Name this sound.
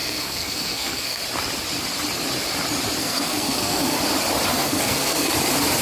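stream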